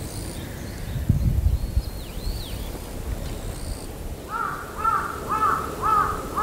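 A crow cawing six times in a steady series, the calls about half a second apart, in the second half. A brief low rumble comes about a second in.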